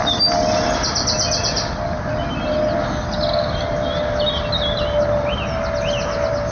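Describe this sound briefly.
Wild songbirds singing: rapid repeated trills and short high chirps, coming and going, over a steady humming tone that never stops.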